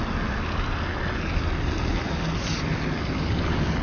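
Wind rumbling on the microphone over a faint steady low hum, with one short hiss about two-thirds of the way through.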